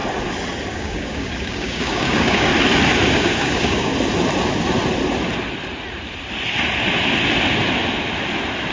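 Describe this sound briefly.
Sea waves breaking and washing up a pebble beach.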